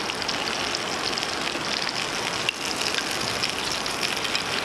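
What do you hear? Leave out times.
Hakka stuffed tofu, with stuffed bitter gourd and eggplant, sizzling steadily as it pan-fries in oil.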